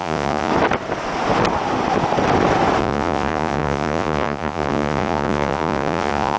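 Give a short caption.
Gale-force wind buffeting the microphone, with rough seas breaking against a cargo ship's bow, heard from the ship's bridge.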